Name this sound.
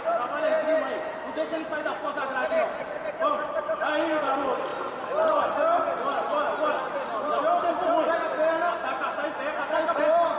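shouting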